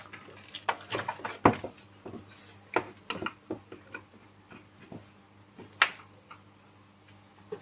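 Irregular clicks and knocks of plastic cable connectors and cables being handled and plugged into a KVM switch, over a faint steady hum.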